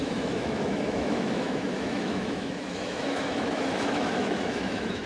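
Freight train of open-top gondola wagons rolling past on the rails, a steady rumble with rattling and clickety-clack of the wheels. The last wagon goes by near the end and the noise starts to fade.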